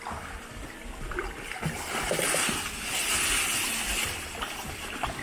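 Soft swishing and splashing of water as a hand dip net on a telescopic pole is swept through shallow stream water along a grassy bank. It is loudest about halfway through.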